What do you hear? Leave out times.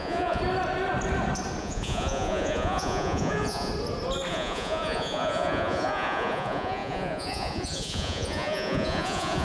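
A basketball bouncing repeatedly on a hardwood gym floor during play, with players and spectators calling and talking throughout, all echoing in a large hall.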